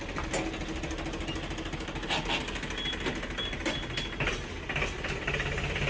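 Diesel engine running at idle with a rapid, even clatter, with a few sharp clicks over it.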